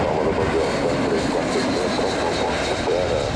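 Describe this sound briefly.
Jet engines of a twin-engine airliner on final approach to land, a steady rushing roar.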